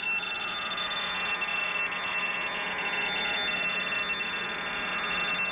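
Shortwave radio receiver audio from a web-SDR tuned near 5340 kHz: a steady hiss of static with a low steady hum, faint tones gliding downward in pitch in the first second, and thin steady high tones above the static.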